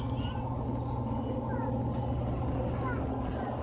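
Steady road and engine drone inside a moving car's cabin at highway speed, with faint voices now and then.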